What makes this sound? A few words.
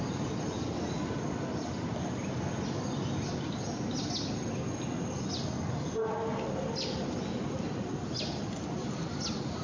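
animal chirps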